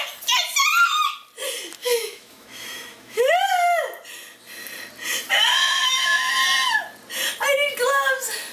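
A woman squealing and shrieking in disgust and fright at a live cockroach, with nervous giggles: a string of high-pitched squeals that arch up and down, and one long held shriek about five seconds in.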